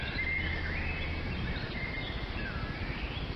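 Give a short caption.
Wild songbirds singing and chirping over a steady hiss, broken by three brief fades to silence between clips.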